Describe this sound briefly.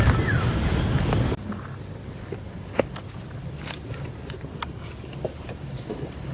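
Outdoor ambience with a steady high insect drone, crickets or cicadas, running throughout.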